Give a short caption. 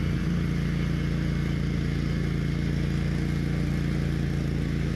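Wood-Mizer LT15 GO portable band sawmill running steadily, its gas engine driving the band blade through a log as the sawhead is pushed along.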